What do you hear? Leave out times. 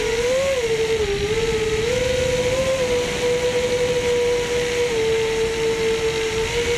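FPV quadcopter's brushless motors spinning up from rest for takeoff.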